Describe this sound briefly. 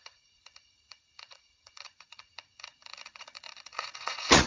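Over-inflated soccer ball under compressed air from a hose: its casing gives sharp crackling clicks that come faster and faster.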